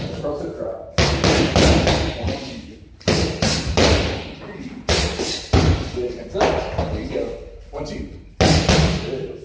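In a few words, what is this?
focus mitts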